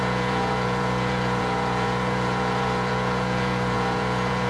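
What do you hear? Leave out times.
Steady hum of a Proctor Silex microwave oven running while it heats a whole ostrich egg, mixed with the drone of a neighbour's air compressor. Level and pitch stay unchanged throughout.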